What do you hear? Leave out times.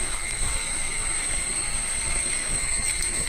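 Ginger and garlic crushed on a flat grinding stone with a stone pestle pounded end-down.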